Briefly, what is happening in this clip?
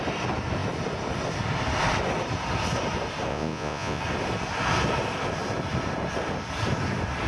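Airliner jet engines running at taxi thrust: a steady rumble with a whine, from the Airbus A330-243's Rolls-Royce Trent 700 engines as it moves away.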